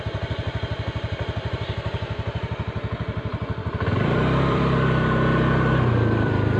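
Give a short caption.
Small motorcycle engine running at low speed with a fast, even putter.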